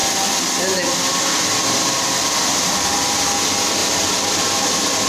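Single-disc rotary floor scrubber running steadily, its motor turning the pad over a stone floor.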